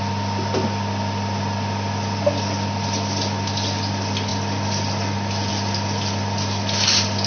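A steady low hum runs throughout. From about two seconds in it is joined by the soft crackling and bubbling of a pot of watery tomato-and-fish curry coming up to a simmer on the gas hob, busiest near the end.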